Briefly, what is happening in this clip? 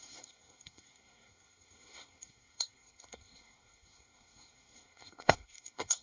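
Scattered clinks and knocks of metal tree-rigging hardware handled among ropes and a sling.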